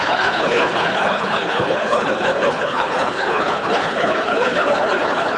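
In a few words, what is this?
audience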